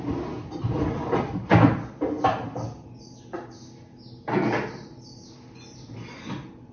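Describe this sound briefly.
Metal pots, pans and lids clattering and knocking as someone rummages through a low kitchen cupboard, with irregular knocks of differing loudness.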